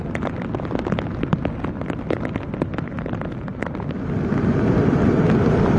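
Rain falling, with many sharp, close taps of single raindrops. About four seconds in, this gives way to a steady, louder rush of surf breaking on the beach, with wind.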